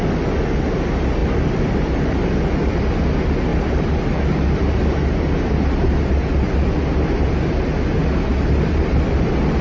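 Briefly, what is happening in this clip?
Steady, loud low rumble with a hiss over it, unchanging throughout.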